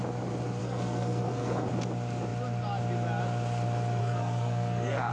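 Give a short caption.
Small boat's motor running at a steady, unchanging drone while the boat is under way, with the wash of water and wind underneath.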